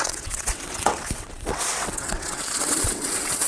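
Plastic packing wrap crinkling and rustling as hands unwrap a small part from its foam packaging, with many small crackles.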